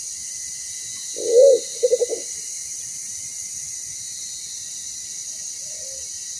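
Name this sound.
pigeon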